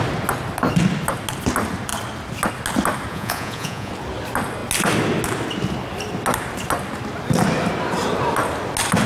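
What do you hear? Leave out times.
Table tennis rally.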